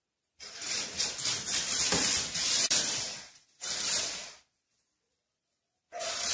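Radio-controlled toy car whirring as it drives across a tile floor, in two bursts: one about four seconds long, then a second starting about five and a half seconds in. Each starts and stops abruptly.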